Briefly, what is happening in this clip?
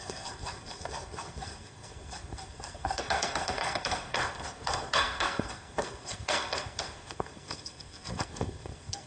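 Body filler and hardener being mixed on a metal mixing board: a spreader scraping and smearing the filler across the sheet in many short, uneven strokes.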